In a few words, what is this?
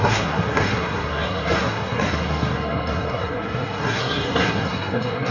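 freight train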